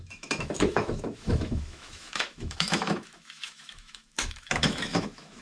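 Old plaster and wood lath being pulled off a wall by hand: repeated cracking and snapping as pieces break away, with chunks of debris clattering down.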